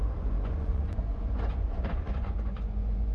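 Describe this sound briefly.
Skid steer loader engine running steadily, heard from the cab, with scattered knocks and clanks from the loader arms and attachment.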